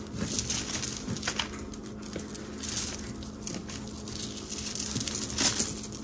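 Costume jewelry handled on a cloth towel: glass beads and metal chains shifting and clicking lightly against each other, with soft rustling as necklaces are drawn out of the pile.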